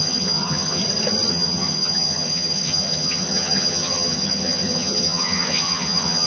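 Insect chorus making a steady, high-pitched buzzing drone that carries on without a break.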